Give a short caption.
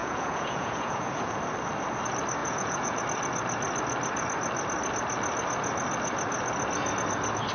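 Crickets chirping at a steady high pitch.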